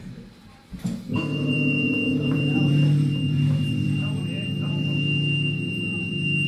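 Guitar amplifiers on stage between songs: a click about a second in, then a steady low amp hum and a constant high-pitched feedback whine.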